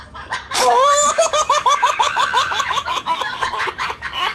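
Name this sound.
laughter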